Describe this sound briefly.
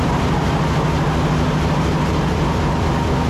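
Cruise ship engine room machinery, with large marine diesel engines running.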